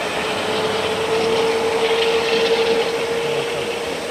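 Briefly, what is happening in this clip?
Airbus A380's Rolls-Royce Trent 970 turbofan engines running at low thrust as the airliner taxis onto the runway.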